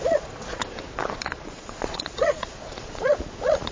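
A dog barking in short yaps: one, then after a pause of about two seconds a few more in quick succession.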